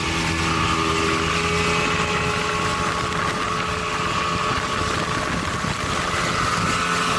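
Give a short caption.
Motorboat engine running at speed, a steady drone with a higher whine over the rush of water and wind.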